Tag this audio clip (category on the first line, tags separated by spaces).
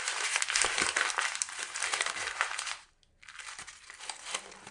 Sound effects > Objects / House appliances
paper foley original texture crumple